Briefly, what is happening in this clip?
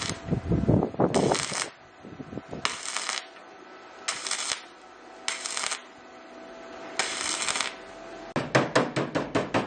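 MIG welder tack-welding rusty steel.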